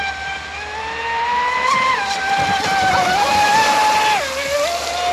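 Traxxas Spartan RC boat's brushless motor whining at speed over the hiss of the hull through the water. The pitch climbs about one and a half seconds in, drops near the end as the throttle eases, then comes back up.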